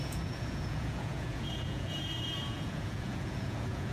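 A steady, loud low rumble, with a brief faint high-pitched tone about two seconds in.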